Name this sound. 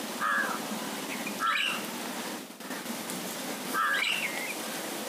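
bird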